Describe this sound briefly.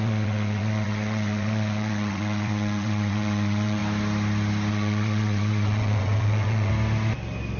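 Airboat engine and air propeller running steadily at speed with a loud, even drone.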